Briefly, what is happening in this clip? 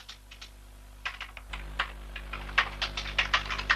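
Typing on a computer keyboard: quick runs of key clicks in irregular bursts.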